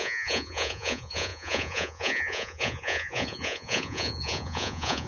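Bull-driven iron gear drive (tokka) turning, its gears clattering in a quick, steady rhythm of about five strokes a second over a low hum.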